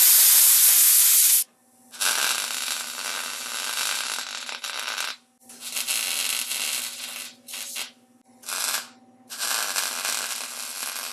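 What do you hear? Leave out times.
Two loud bursts of hissing compressed air from an air hose.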